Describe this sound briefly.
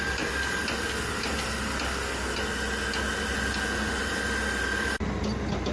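Construction-site machinery.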